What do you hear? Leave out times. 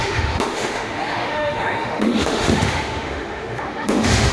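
Fireworks going off.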